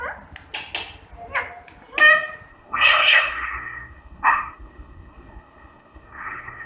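Ring-necked parakeets calling: short breathy rasps and two sharp clicks, then a few harsh pitched squawks in the middle.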